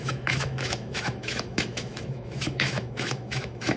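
Tarot deck being shuffled by hand: a quick, uneven run of soft card flicks and snaps.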